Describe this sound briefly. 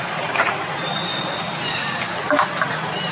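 Outdoor forest ambience: a steady hiss and low hum, with faint high bird calls.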